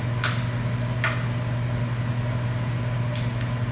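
Three light clicks as parts are handled at a milling machine vise, about half a second, a second and a quarter, and three seconds in. The last is a small metallic clink with a brief ring. A steady low hum runs underneath.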